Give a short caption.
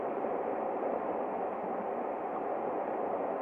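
A river flowing, a steady, unbroken rush of water running past rocks.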